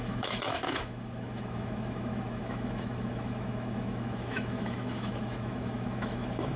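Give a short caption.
A fabric car-seat organizer being put together by hand: scattered rustles, taps and knocks as stiff panels are handled and fitted into it.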